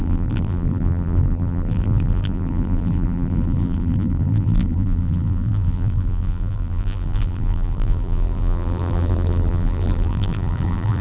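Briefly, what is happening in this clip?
Hyundai Creta driving along a road: a steady low rumble of tyres and its 1.5-litre four-cylinder petrol engine, with scattered small ticks.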